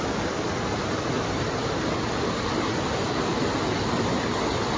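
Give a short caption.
Small waterfall on a rocky mountain stream pouring into a rock pool.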